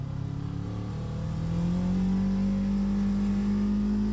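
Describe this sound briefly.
Vehicle engine pulling away.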